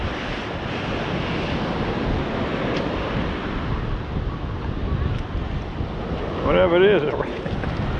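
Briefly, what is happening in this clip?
Surf washing up and draining back over wet sand, with wind buffeting the microphone.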